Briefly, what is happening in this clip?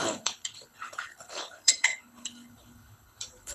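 Wooden spatula knocking and scraping against a frying pan as pancakes are turned: a string of irregular clacks.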